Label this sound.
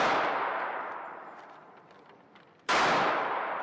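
gunshot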